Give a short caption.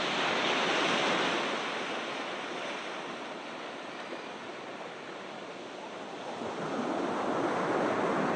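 Ocean waves breaking and washing up a beach in two surges.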